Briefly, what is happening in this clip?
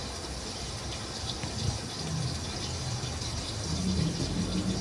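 Red chili spice paste frying under a glass lid, sizzling steadily and spattering against the lid.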